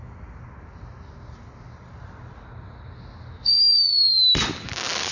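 Sky Bacon Whistle Bang Boom firework going off: a loud shrill whistle that falls slightly in pitch starts about three and a half seconds in and lasts under a second, then gives way to a loud bang and a rushing burst of noise. A low steady rumble sits in the background before it.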